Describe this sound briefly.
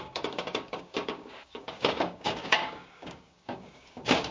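Irregular clicks, knocks and rattles of plastic clips and fittings being worked loose and pulled from an IKEA SKÅDIS pegboard.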